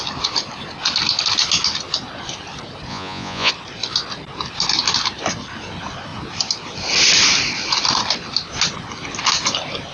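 Typing on a computer keyboard in short bursts of quick keystrokes, with a brief soft hiss about seven seconds in.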